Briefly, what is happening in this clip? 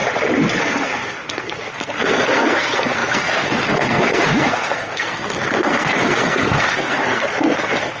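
A crowd of large fish thrashing and splashing at the surface of a river, a busy run of irregular water splashes and slaps that swells and eases in waves.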